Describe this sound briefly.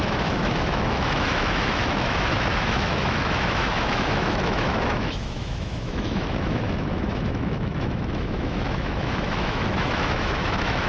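Wind rushing and buffeting over the microphone on a cruiser motorcycle riding at road speed, with engine and road noise mixed in underneath. The rush eases briefly a few times.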